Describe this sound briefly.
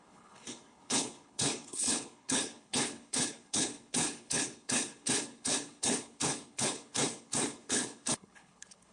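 Hammer tapping a steel punch held on a die-cast Matchbox toy truck.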